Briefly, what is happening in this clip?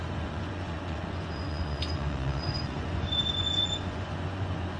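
A person eating fried chicken wings by hand, chewing with a few sharp clicks, over a steady low hum that runs throughout.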